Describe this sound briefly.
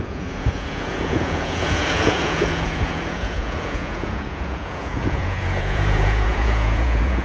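Outdoor street noise: wind buffeting the microphone over a steady background of traffic.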